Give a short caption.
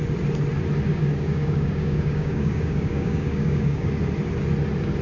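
Cabin noise inside a Boeing 787: a steady low hum from the Rolls-Royce Trent 1000 engines and airframe.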